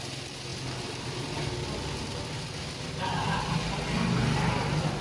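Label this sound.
vehicle engine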